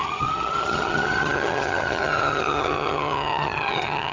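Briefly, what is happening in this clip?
Emergency vehicle siren wailing.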